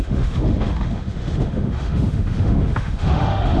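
A hiker's footsteps and trekking-pole taps on dry dirt and leaf litter, a string of short irregular crunches and clicks over a low rumble of wind on the microphone.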